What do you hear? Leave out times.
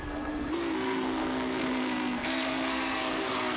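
Union Pacific 844's steam whistle blowing a chord in three long blasts as the 4-8-4 steam locomotive passes close by, over the steady rumble and hiss of the train.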